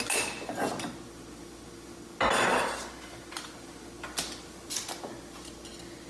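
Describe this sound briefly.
Glass liquor bottles clinking and knocking as they are picked up and set down on a granite countertop: about a dozen separate clinks at irregular intervals, each ringing briefly.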